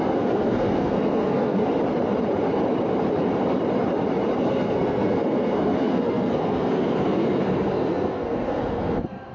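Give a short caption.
Diesel locomotive passing at speed with a long train of empty rail-carrying flat wagons.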